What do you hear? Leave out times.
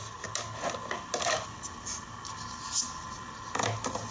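Hard plastic parts of a Hot Wheels Race & Rinse car wash playset being handled and snapped together: irregular clicks, taps and knocks, in quick clusters with short gaps.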